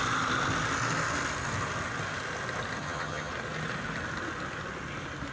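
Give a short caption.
HO-scale Athearn Blue Box diesel locomotives and freight cars running on track: a steady motor whine and the rumble of wheels on the rails.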